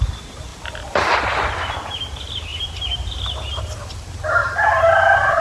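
A rooster crowing once, a long faint crow near the end. About a second in there is a single sharp bang with a short rushing tail, and some brief high chirps follow it.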